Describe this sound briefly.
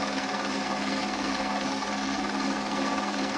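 Film projector running steadily: an even mechanical clatter under a constant hum.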